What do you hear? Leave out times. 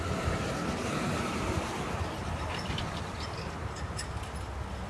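Wind buffeting a phone microphone over a low rumble, with a few sharp thumps.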